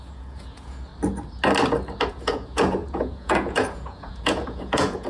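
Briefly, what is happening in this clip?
A metal wrench turning and tightening the securing nut on a washing machine's heating element, with sharp metallic clicks.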